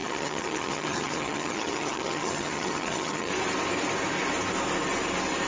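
Noodle broth boiling in a steel pot on an induction cooktop: a steady bubbling hiss, with a faint steady hum underneath.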